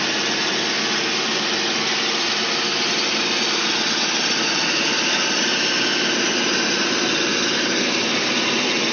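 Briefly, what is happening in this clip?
Commercial meat band saw running with no load, its motor and blade wheels making a steady, loud mechanical whir.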